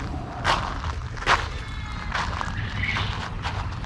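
Footsteps on gravel, a step roughly every second, over a low steady rumble.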